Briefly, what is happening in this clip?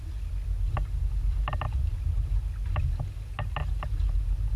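Small waves slapping against the hull of an aluminium dinghy in short, irregular knocks and clicks, over a steady low rumble.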